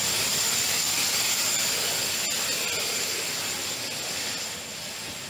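A-10 Thunderbolt II's TF34 turbofan engines running, a steady jet noise with a thin high whine, getting a little quieter near the end.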